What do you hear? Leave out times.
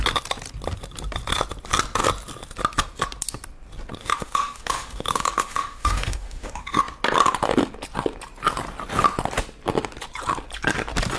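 Hard ice cubes being bitten and chewed, a dense run of sharp crunches and cracks with louder bites here and there.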